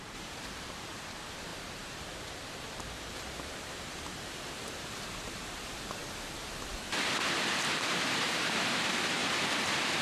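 Steady rushing of river water running over rocks, fainter at first and abruptly louder from about seven seconds in.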